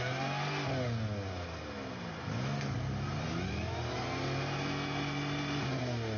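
Lifted Toyota 4Runner on oversized mud tyres, its engine revving hard and easing off in several surges as it pushes through deep mud and water, holding high revs for a couple of seconds before dropping back near the end.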